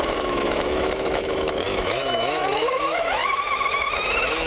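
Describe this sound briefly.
Large-scale RC buggy's motor revving up and down as it drives hard over dirt, with rushing wind and dirt noise on the onboard microphone.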